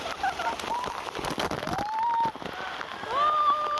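A large volume of water from a water-park tipping bucket crashing down and splashing, a dense rushing spatter like heavy rain. Voices shout over it, with one long held shout near the end.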